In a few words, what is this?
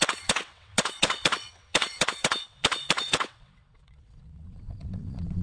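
gunshots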